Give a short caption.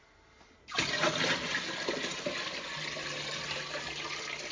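Water poured from a bucket into a half-filled small glass aquarium (Ciano Nexus Pure 25), splashing as the stream hits the water.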